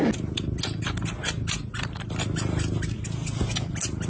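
Domestic cat nibbling and chewing on a human finger: a run of quick, irregular clicking and smacking sounds from its teeth and mouth, several a second.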